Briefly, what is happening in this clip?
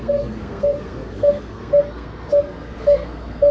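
Bedside patient monitor giving its pulse beep.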